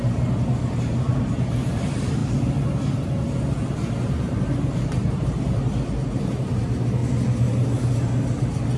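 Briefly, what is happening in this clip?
Steady low hum and rumble of supermarket background noise beside the open refrigerated meat cases.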